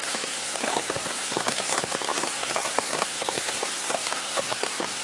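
Rain falling hard onto a makeshift umbrella rigged just over the camera. It makes a dense, steady patter of separate drop hits ricocheting off it.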